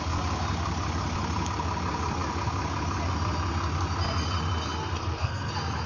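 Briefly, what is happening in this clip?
Diesel engine of a John Deere 6510 farm tractor idling with a steady low drone.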